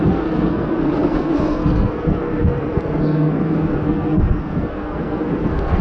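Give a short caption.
Hardtail e-bike riding over a forest trail: wind buffeting the action camera's microphone, with tyres rolling and short knocks and rattles from bumps. A low steady hum runs underneath.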